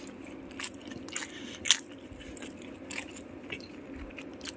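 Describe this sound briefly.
Close-up chewing and biting of pork sisig and rice.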